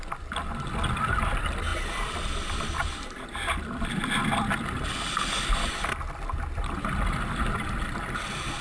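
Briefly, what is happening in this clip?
Underwater sound of scuba breathing.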